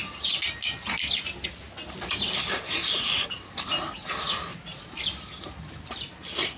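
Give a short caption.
Close-up mukbang eating sounds: chewing and lip smacking on a mouthful of snail curry and rice, with many sharp clicks and smacks. Fingers work the rice against an aluminium bowl.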